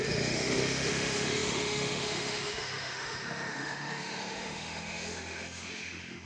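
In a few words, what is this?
engine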